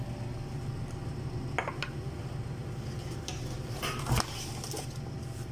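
Steady low hum with a few faint clicks and knocks of objects handled on a workbench, the sharpest a little after three and a half seconds in.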